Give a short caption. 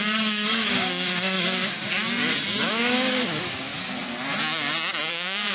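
Motocross dirt bike engines revving hard as riders race past on a dirt track, the pitch rising and falling with each throttle change and shift. Several bikes overlap at times.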